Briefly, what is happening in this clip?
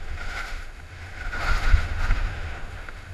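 Skis sliding and scraping over snow through a series of turns, each turn swelling into a swish, over a low rumble of wind on the camera microphone.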